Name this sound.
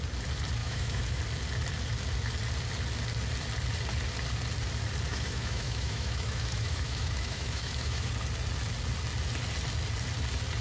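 frying pan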